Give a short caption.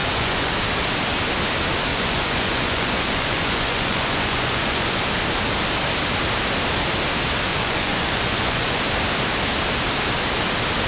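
Loud, steady static hiss with nothing else in it: the noise of a recording whose audio feed has dropped out.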